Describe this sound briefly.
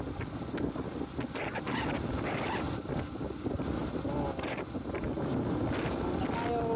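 Wind rushing over the microphone of a moving motorcycle, with the motorcycle's engine and road noise underneath.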